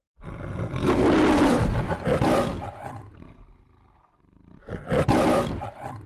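MGM logo lion (Leo the Lion) roaring twice: a long roar of about three seconds, then a shorter second roar about four and a half seconds in.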